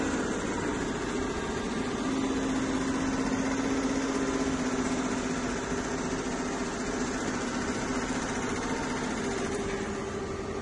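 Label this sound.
embroidery machine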